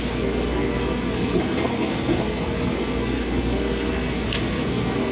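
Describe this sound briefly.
A steady mechanical hum, like an air conditioner running, with scattered small clicks of someone chewing crisp toasted sandwich bread.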